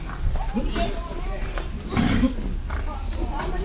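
Background chatter of several people talking, with footsteps clicking on stone paving and one louder burst of sound about two seconds in.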